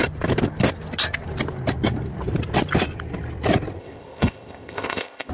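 Irregular light metallic clinks and knocks from a 3 kW e-bike hub motor and steel mounting brackets being handled and set in place on a steel work frame, roughly a dozen and a half small hits spread unevenly.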